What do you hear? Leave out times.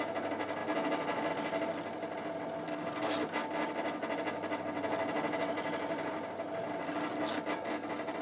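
Bench drill press motor running with a steady hum while a small twist bit bores screw holes through timber slats.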